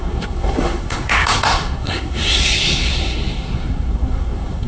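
Three quick, sharp hand claps about one and a half seconds in, then a long, soft "shhh" shushing hiss.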